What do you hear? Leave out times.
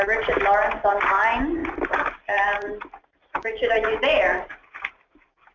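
People talking, not picked up clearly enough to transcribe.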